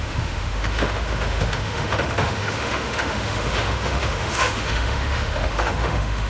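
Heavy construction machinery running: a steady low diesel engine rumble with irregular clanks and rattles over it.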